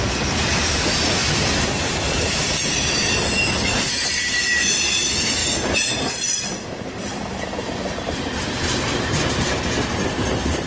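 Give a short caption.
Freight train of gondola cars rolling past, steel wheels clattering over the rails.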